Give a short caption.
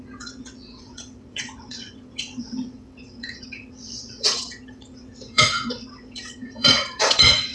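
Metal spoon clinking and tapping against dishes: scattered light clicks.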